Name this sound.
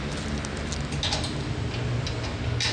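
keys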